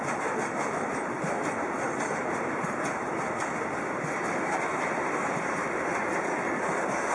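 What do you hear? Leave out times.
Freight wagons of a long goods train rolling past at speed: a steady rumble and clatter of steel wheels on the rails, with repeated knocks as the wheel sets run over rail joints.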